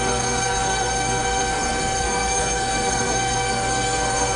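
Steady hiss with a faint, unchanging hum of several fixed tones: the open radio and intercom audio feed between transmissions.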